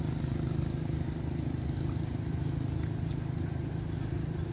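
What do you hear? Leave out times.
Diesel locomotive engine running as the train approaches, a steady low drone.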